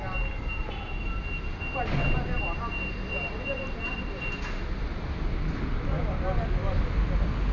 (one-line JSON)
{"title": "中山區新喜里, Taipei City - In the Street", "date": "2014-02-15 17:35:00", "description": "walking In the Street, Traffic Sound, Binaural recordings, Zoom H4n+ Soundman OKM II", "latitude": "25.07", "longitude": "121.53", "timezone": "Asia/Taipei"}